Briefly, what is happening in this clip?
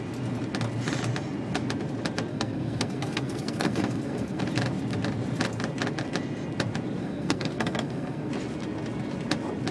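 1989 Ford F-350 brush truck heard from inside the cab while driving slowly in four-wheel drive: steady engine drone, with many small clicks and rattles throughout.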